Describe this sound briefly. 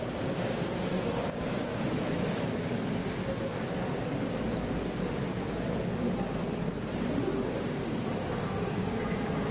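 Steady loud rushing noise with faint wavering tones underneath, unchanging throughout.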